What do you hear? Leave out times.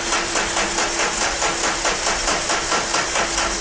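Starter motor cranking a common-rail diesel engine.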